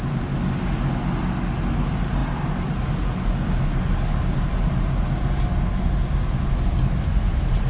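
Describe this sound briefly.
Steady low rumble of a car driving on city streets.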